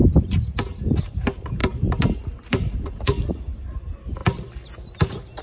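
A basketball bouncing on a concrete driveway: a run of sharp slaps at an uneven pace, coming quickly at first and further apart toward the end.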